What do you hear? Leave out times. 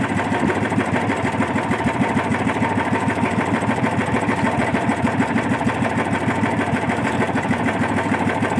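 Small inboard engine of a motorized outrigger fishing boat (banca) running steadily under way, an even, fast chugging with no change in speed.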